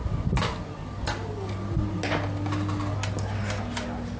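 Hard xiangqi pieces clicking against one another and on the wooden board as they are gathered into stacks and set back out, separate clacks every half second or so. A steady low hum sits underneath from about a second in until near the end.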